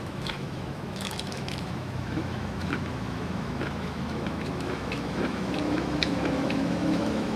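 Close-up crunching and chewing of crispy breaded fried chicken, with scattered crackly bites, over a steady low hum.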